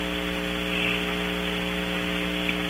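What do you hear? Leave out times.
Steady electrical hum with a layer of hiss from a nest-box camera's microphone, broken only by a few faint, brief sounds.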